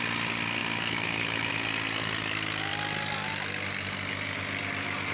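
Diesel tractor engines running hard under load in a tug-of-war, with a steady, loud engine note that dips slightly about two and a half seconds in.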